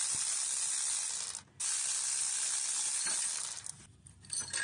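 Air ratchet running in two loud runs of about two seconds each with a steady hiss, spinning out the 14 mm bolts of the engine mount bracket. It is followed by a few light metallic clicks near the end.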